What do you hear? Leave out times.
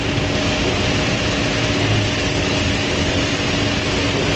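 Heavy machinery engines running steadily.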